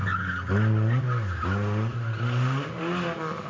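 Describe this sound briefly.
Club rally cars, old Lada saloons and a Škoda Felicia, driven hard through a corner one after another, engines revving up and dropping back through the gears.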